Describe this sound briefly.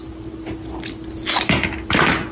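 Duct tape being pulled off the roll and wrapped around the handle of a wire coat-hanger racket: faint handling and rustling.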